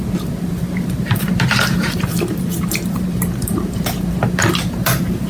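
A person biting into and chewing a hard, dry ration biscuit, giving faint scattered crunches. A steady low hum runs underneath.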